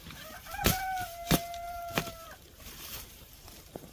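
A rooster crowing once, a single call of about two seconds that rises and then holds a long, level note. Three sharp knocks about two-thirds of a second apart fall across the crow and are louder than it.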